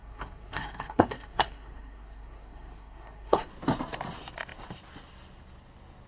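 Scattered knocks, clicks and light clatter of things being handled, in two brief clusters about a half to one and a half seconds in and about three and a half seconds in.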